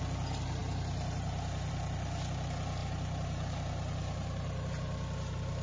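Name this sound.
tractor engine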